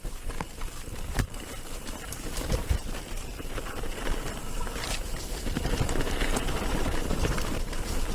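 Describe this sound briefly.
Electric mountain bike riding fast down a dirt singletrack: a steady rush of wind on the microphone and tyre noise, with sharp clatters and knocks as the bike goes over bumps.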